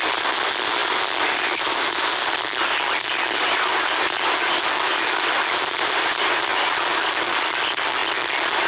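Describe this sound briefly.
Steady static hiss with frequent crackles from a C. Crane CC Skywave SSB portable radio's speaker, tuned to a weak NOAA Weather Radio signal on 162.425 MHz.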